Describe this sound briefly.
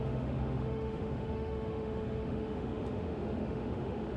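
Iveco Crossway LE CNG bus's natural-gas engine idling at a standstill, with a steady whine that steps up and back down in pitch a few times.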